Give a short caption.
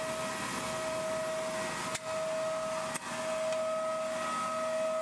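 Maggi 3/50 edgebander running with its conveyor, end trim and top and bottom trimmers on while a panel feeds through: a steady machine whine that pulses evenly, with a few sharp clicks.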